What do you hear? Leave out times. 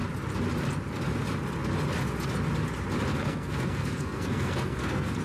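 Tractor engine running steadily and driving a Claas Markant 65 conventional baler through its PTO shaft, with a fast, even mechanical clatter over the engine note.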